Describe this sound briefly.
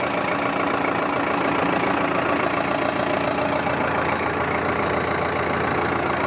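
John Deere 6420S tractor's four-cylinder diesel engine idling steadily, with no change in speed.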